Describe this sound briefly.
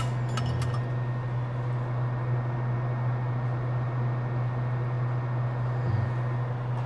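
Steady low hum from the microsoldering bench equipment.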